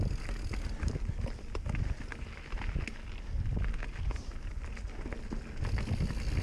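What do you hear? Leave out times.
Mountain bike rolling over a rough dirt trail, with tyre noise and the bike rattling and knocking over bumps, and wind buffeting the microphone.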